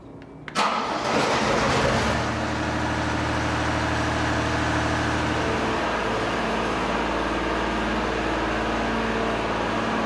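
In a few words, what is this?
diesel engine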